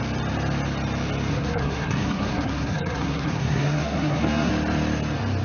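ATV (four-wheeler) engine running while being ridden over a sandy trail, its pitch shifting with the throttle, dipping briefly near the end and then rising again.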